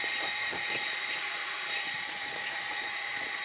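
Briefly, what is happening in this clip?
AC TIG welding arc buzzing as 6061 aluminum bungs are fused into a cast aluminum intercooler with 5554 filler rod.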